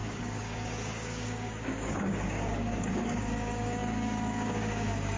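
Caterpillar 320 GC excavator at work: its diesel engine runs steadily under a thin hydraulic whine. There is a brief, louder knock about one and a half seconds in as the bucket works the soil pile.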